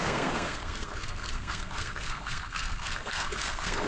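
Water sloshing and draining through a perforated metal sand scoop swished in shallow surf, sifting sand away from a metal-detector target. A splashing wash at first, then a run of small sharp clicks and ticks as it drains.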